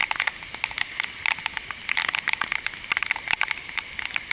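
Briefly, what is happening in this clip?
Heavy rain, with drops striking the camera as a dense, irregular patter of sharp ticks over a steady hiss.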